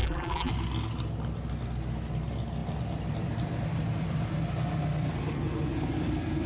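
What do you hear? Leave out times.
Classic V8 cars rumbling at low idle through their exhausts as they creep past.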